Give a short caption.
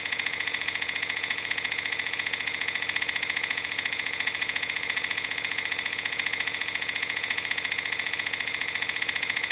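Film projector running: a steady, fast mechanical clatter and whir that does not change.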